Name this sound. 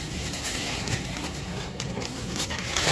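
paper drape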